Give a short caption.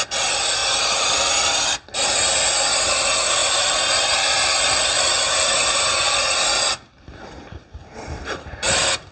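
Aerosol can of black rock guard coating spraying into a car's wheel well: a steady hiss in long sprays broken by several short pauses.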